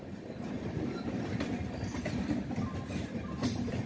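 Passenger train coaches running on the track, heard from alongside the moving train: a steady wheel-on-rail rumble with sharp clicks and clacks as the wheels pass over rail joints.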